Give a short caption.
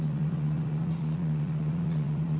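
Steady low hum with faint light clicks now and then.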